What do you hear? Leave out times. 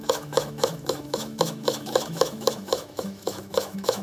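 Metal spoon beating chocolate biscuit batter by hand in a ceramic bowl.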